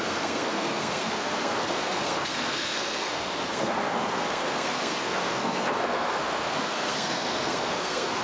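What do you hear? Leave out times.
Steady rushing of churned water in an indoor canoe-kayak training tank as paddlers work their strokes.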